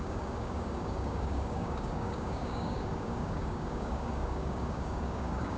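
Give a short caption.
Steady low outdoor background noise on the water, with two faint, brief high-pitched trills from a small animal.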